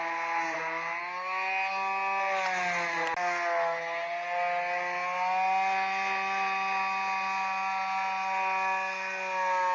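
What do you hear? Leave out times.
DeWalt quarter-sheet palm sander running continuously against a mesquite slab: a steady motor hum over the hiss of sandpaper on wood, its pitch wavering slightly as it is pressed and moved.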